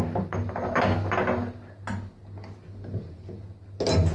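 A steel workpiece being set by hand into a milling machine vise: metal clanks and scrapes for the first couple of seconds, a single click about two seconds in, and another sharp clatter near the end, over a low steady hum.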